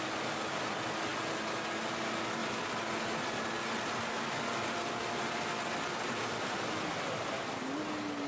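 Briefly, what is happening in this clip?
Porsche Cayman race car's flat-six engine, heard from inside the cockpit at racing speed.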